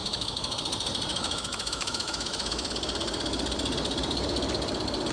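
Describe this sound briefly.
A garden-railway live steam locomotive hauling coaches past, its rapid, even exhaust beats mixed with wheel clatter on the track.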